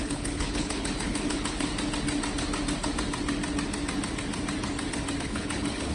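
Mini Cheetah quadruped robot's electric leg motors running as it stands and steps on foam mats: a steady hum with a fast, even ticking.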